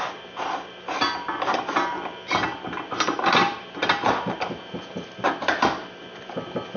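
Steel gears and an axle shaft clinking and scraping as they are handled and seated into a Peerless 930 transaxle's cast aluminium case half, in irregular knocks and rattles.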